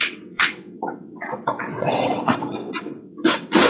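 Tableware being handled: two sharp clicks, then scattered knocks and rustling, and a louder clatter of about a second near the end.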